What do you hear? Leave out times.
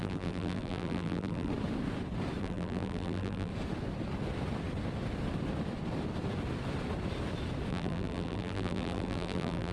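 Steady road and wind noise of a car cruising at motorway speed: an even, unbroken rumble of tyres and rushing air, heaviest in the low end.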